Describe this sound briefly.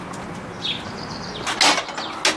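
Small birds chirping now and then, with a few sharp knocks.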